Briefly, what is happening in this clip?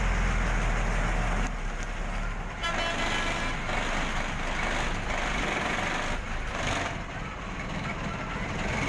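Engine of a large vehicle running at low speed, heard from inside its cab, under a steady rushing noise.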